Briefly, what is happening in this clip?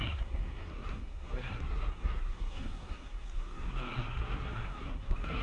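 Wind rushing over a GoPro camera's microphone during a ski descent.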